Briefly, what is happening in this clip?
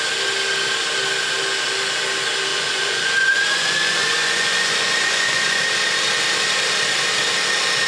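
KitchenAid Professional 5 Plus stand mixer's motor running with a steady whine.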